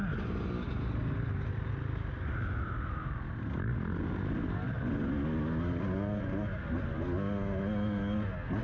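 Beta 200RR two-stroke enduro motorcycle being ridden, its engine note rising and falling with the throttle over a steady rumble of wind and ground noise. The changes in engine pitch are plainest from about four and a half seconds in.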